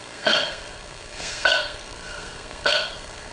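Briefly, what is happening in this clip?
Rhythmic dance accompaniment.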